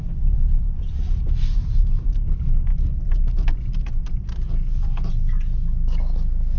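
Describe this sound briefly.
Steady low road rumble inside a moving car's cabin, engine and tyres droning at highway speed.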